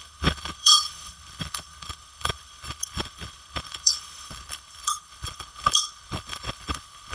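Marlborough handmade crackle-glazed ceramic tiles pinging on their own as the glaze cracks. There are about four sharp, ringing tinks like wind chimes, spaced irregularly, the loudest about half a second in, with a couple of fainter ticks between them.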